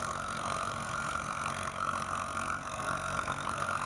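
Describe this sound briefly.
Antique tractor engine running steadily under load while pulling a weight sled.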